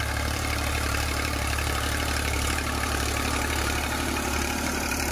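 Massey Ferguson 1035 DI tractor's three-cylinder diesel engine running steadily under load, driving a rotavator that is tilling the soil.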